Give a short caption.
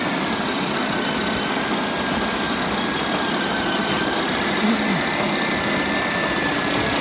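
Electric rebar cutting machine running steadily with a whine that wavers slightly in pitch. A few sharp clacks.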